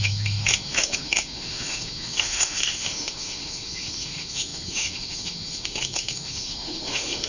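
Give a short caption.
Steady high-pitched insect chorus from the mangrove, with scattered light clicks and crackles of something being handled close by.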